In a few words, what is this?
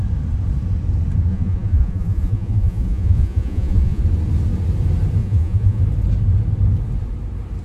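car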